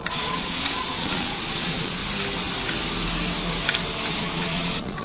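Aerosol spray can of primer paint hissing: a brief burst, then one long steady spray of about five seconds that stops near the end.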